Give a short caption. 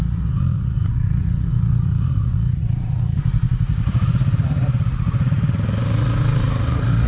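Motorcycle engine running with a steady low rumble while stopped.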